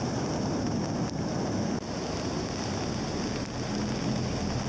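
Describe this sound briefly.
Steady rain hissing over heavy storm surf breaking on a sandy beach, a continuous wash of noise that swells and eases slowly.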